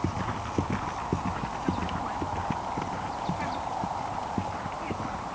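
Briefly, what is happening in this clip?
Hoofbeats of a ridden pony cantering on dry, grassy ground.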